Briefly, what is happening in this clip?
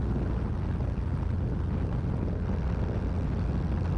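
Single-engine light aircraft's piston engine and propeller running steadily at climb power just after takeoff, heard from under the wing with a heavy rush of airflow over the microphone.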